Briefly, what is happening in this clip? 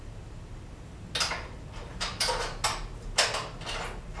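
Metal hardware being fastened by hand on a steel rack frame.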